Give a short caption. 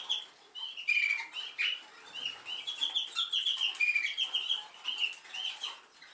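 Domestic canary singing.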